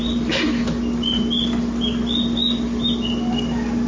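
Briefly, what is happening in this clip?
Two-week-old turkey poults peeping: a near-continuous string of short, high peeps. A steady low hum runs beneath.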